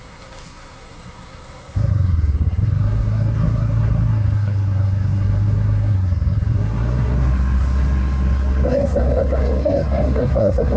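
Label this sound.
scooter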